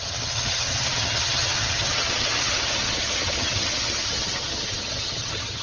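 Onion, spice paste and raw tomato sizzling in hot oil in a curry pan, a steady frying hiss that drops off sharply near the end.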